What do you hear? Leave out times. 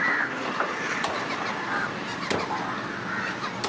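Machete chopping through a large fish on a wooden chopping block.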